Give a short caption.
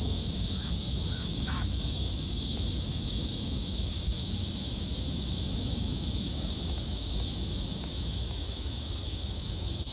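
Steady high drone of cicadas.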